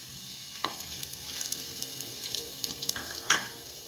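Oil sizzling steadily in a steel pan as coarsely crushed peanuts are tipped into frying dates and green chillies and stirred in, with a few sharp knocks from the stirring, the loudest about three and a half seconds in.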